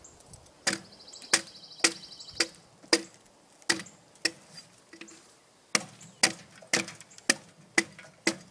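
An axe chopping the bark off an oak log: about fifteen sharp strikes at roughly two a second, with a short pause a little past midway.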